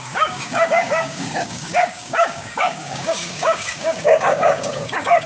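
Boar-hunting dogs barking in short, sharp barks, about two a second, in a steady run.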